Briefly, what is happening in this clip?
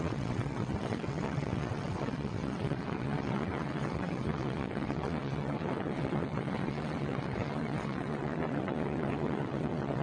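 Steady wind rush buffeting the microphone over the rumble of a moving vehicle and its tyres on a gravel road.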